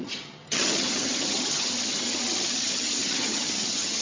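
Graco 695 airless paint sprayer's gun spraying paint: a steady hiss that starts abruptly less than a second in, as the trigger is pulled, and holds evenly.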